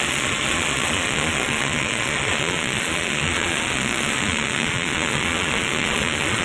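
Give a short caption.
Steady rushing noise inside the cab of a moving dumper truck: wind, road and engine noise blended into an even roar with no changes.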